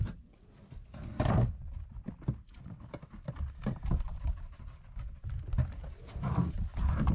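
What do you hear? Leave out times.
Nail gun driving nails into old wooden porch floorboards.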